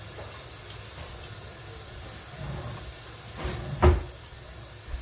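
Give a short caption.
Steady hiss of food cooking in pots and pans on a stovetop, with a few knocks of cookware and utensils.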